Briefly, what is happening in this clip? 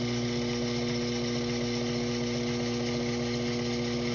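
Sherline mini mill's spindle motor running steadily at constant speed, a hum with several steady tones over a light whir, while an edge finder in the spindle locates the edges of the work.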